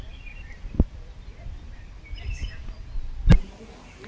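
Outdoor ambience with wind rumbling on the phone's microphone, a few faint bird chirps and a high whine pulsing on and off about once a second. Two sharp knocks, a small one just past half a second in and a louder one near the end, after which the wind rumble drops away.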